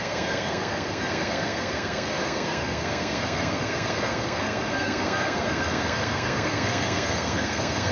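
Freight train cars rolling past close by: a steady, loud rumble and clatter of wheels on the rails, with a faint steady high tone above it.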